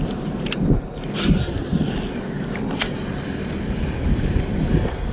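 Steady low rumble of a fishing boat under way on the river, with a few dull thumps and two sharp clicks.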